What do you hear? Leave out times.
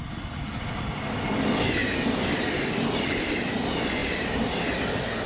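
Regional push-pull train of passenger coaches passing close by at speed, pushed by an E464 electric locomotive.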